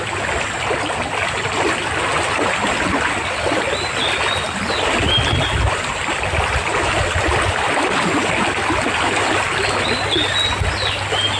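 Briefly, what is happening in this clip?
Fast, swollen floodwater in a drain rushing steadily after heavy rain.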